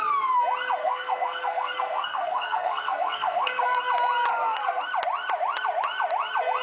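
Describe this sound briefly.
Fire engine siren, starting with a slow wail that rises and falls.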